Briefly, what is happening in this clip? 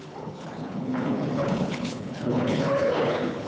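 A roomful of people applauding.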